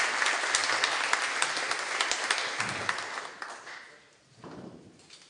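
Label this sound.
applause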